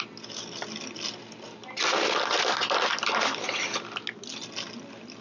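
Plastic bag of shredded cheddar crinkling as a hand reaches in and takes out cheese to sprinkle over popcorn. A few faint rustles, then a burst of crinkling about two seconds in that lasts a second and a half, and light rustles after.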